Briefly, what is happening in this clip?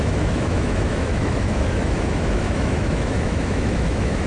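Loud, steady roar of a river in flood pouring over a wide rocky waterfall and churning through brown rapids.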